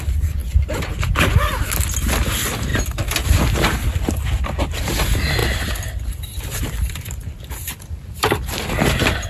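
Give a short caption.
Camping gear being handled at a tent door: nylon tent fabric and a canvas bag rustling, dry leaves crunching, and scattered small knocks and clicks over a low rumble.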